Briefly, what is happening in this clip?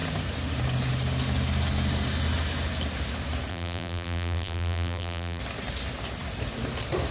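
Steady rain falling, with scattered faint drop ticks.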